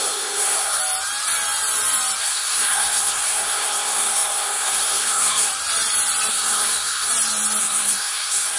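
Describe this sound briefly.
A few scattered light clicks and knocks.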